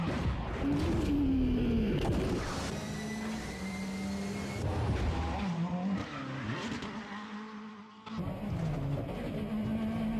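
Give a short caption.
Ken Block's Ford Fiesta rallycross car, a turbocharged four-cylinder, revving hard and dropping back again and again as it is driven flat out, with tyres squealing and skidding through drifts.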